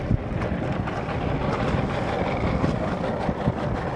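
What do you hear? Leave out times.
Wind buffeting the microphone over steady water and boat noise on open water.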